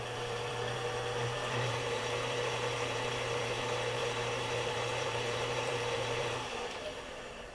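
KitchenAid stand mixer's motor running steadily at medium speed, beating dough with the paddle attachment. It stops about six and a half seconds in, once the dough is combined.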